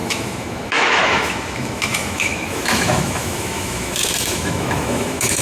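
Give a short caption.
Bolt of an insulation piercing connector being tightened with a wrench.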